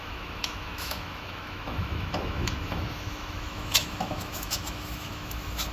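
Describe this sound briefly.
Handling noises from a folding e-bike's handlebar stem and cables being moved by hand: scattered clicks and knocks.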